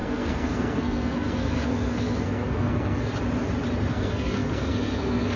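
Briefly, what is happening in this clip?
Golden Laser FlyCut vision laser cutting machine running as its head traces cuts in printed fabric: a steady machine hum with a constant low tone.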